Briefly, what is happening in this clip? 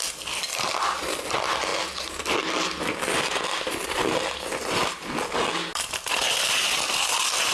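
A block of compacted crushed ice being bitten and chewed: a steady stream of crunching and crackling.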